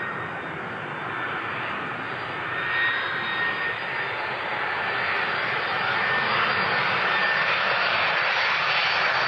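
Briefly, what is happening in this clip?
Twin-engine widebody jet airliner on final approach and landing. The turbofan whine builds as it nears.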